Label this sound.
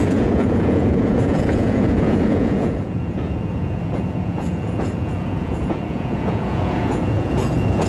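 diesel locomotive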